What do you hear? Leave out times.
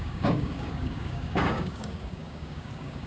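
A truck engine running steadily.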